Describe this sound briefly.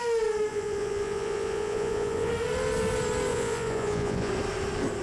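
Onboard sound of an FPV racing quad's brushless motors (Cobra 2204 2300Kv) spinning 5-inch HQ5045 bullnose props: a steady high whine throughout. Its pitch dips and rises slightly with the throttle.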